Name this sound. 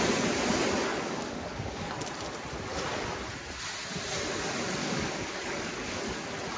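waves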